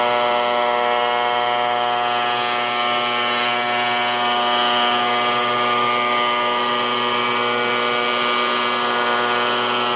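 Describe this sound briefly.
Shop Fox molding machine running steadily as a curved molding blank is fed through its cutter, a loud, constant whine with a hiss of cutting over it.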